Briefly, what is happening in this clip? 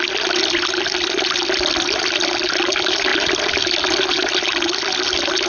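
Water falling in a continuous stream from a spout into a stone temple water trough (sugwak), splashing steadily without a break.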